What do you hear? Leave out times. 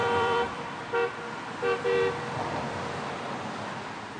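Car horn honking in short two-note blasts.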